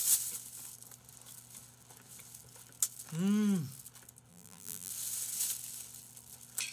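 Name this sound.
plastic bag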